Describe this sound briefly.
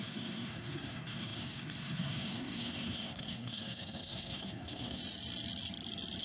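Scattered light clicks.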